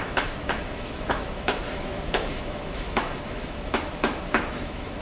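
Chalk writing on a blackboard: a dozen or so short, irregular taps and scratches as brackets and digits are chalked up.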